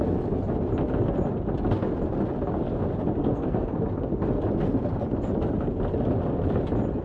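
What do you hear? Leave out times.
Bicycle tyres rolling over a wooden plank bridge deck: a loud, steady rumble with rapid clatter from the plank joints.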